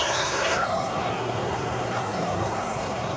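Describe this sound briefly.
Outdoor wetland ambience.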